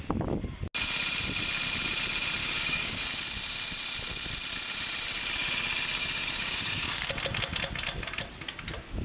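Cordless drill whining steadily as it spins a Briggs & Stratton overhead-valve mower engine over by the flywheel nut, cranking it to test the newly fitted ignition module for spark. About seven seconds in the whine cuts off, and a couple of seconds of rapid ticking follow.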